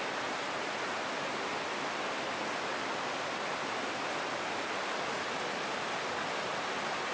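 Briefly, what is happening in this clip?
Fast mountain river rushing over rocks.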